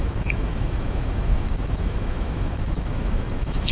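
Computer mouse clicking in four short, quick clusters, faint and sharp.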